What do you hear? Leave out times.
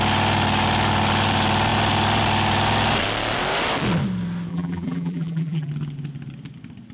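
Supercharged engine of a mud dragster running loud and lumpy, with a few short throttle blips that swing the pitch up and down.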